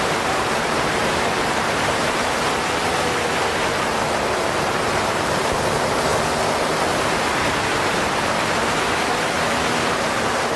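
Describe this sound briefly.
Paramotor engine and propeller running steadily in flight, a constant drone under heavy wind rush on the microphone.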